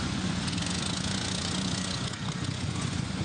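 Engines of a pack of racing riding lawn mowers running hard together around a dirt oval, a loud, steady overlapping engine drone.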